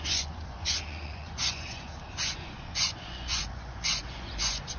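Copper pipe being scrubbed clean in short, repeated twisting strokes, about two a second, with a wire pipe-cleaning brush, scraping off a spot of dirt before flux and solder. A low steady hum runs underneath.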